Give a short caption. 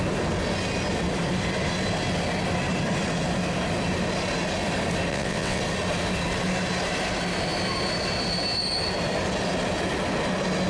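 Covered hopper cars of a freight grain train rolling past on steel rails, a steady loud rolling noise of wheels on track.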